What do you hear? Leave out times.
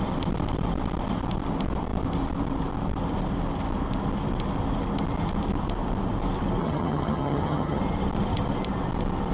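Steady engine and tyre noise of a car driving, heard from inside the cabin through a dashcam.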